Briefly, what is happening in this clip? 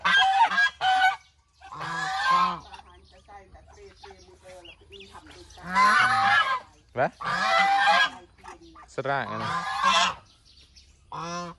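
Domestic geese honking: loud, harsh calls that come in bursts of several honks at a time, with short lulls between the bursts.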